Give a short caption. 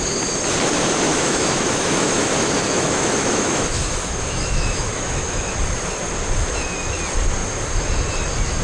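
Outdoor insect chorus.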